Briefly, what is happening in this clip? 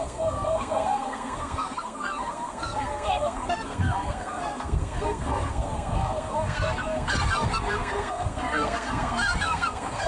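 A mixed flock of greater white-fronted geese and cackling geese calling without pause, many short calls overlapping into a continuous chorus, over a low rumble.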